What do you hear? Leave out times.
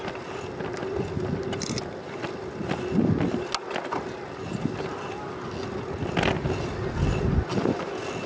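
Bicycle rolling along a paved path.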